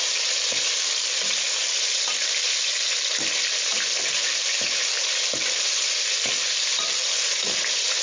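Flour-coated fish pieces deep-frying in hot ghee in a wok, a steady sizzle. A wire-mesh spider strainer stirs them and taps and scrapes against the pan about once a second.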